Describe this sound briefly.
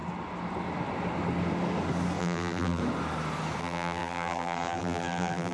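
A train running through the station.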